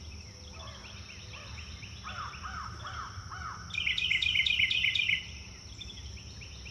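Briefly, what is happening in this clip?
Morning birdsong.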